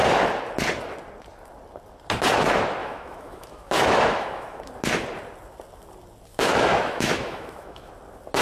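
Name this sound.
firework barrage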